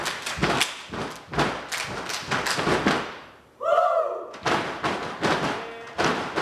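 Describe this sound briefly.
Step team stepping: fast, rhythmic stomps on the stage with hand claps and slaps against chest and body.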